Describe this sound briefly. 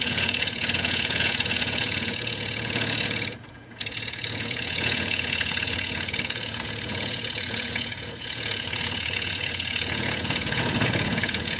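Wood lathe switched on and running with a steady motor hum.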